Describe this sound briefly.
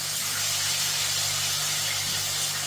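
Chicken back pieces frying in hot oil in a pan on a gas stove, sizzling steadily and swelling louder several times, over a steady low hum.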